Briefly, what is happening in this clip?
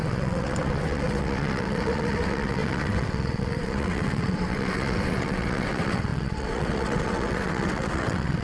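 A go-kart's small engine, heard from on board at close range and running continuously.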